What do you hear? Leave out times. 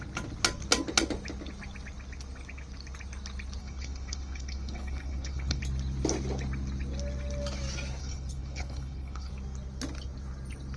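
Golgappa puris deep-frying in hot oil in a metal pan: the oil sizzles and crackles steadily.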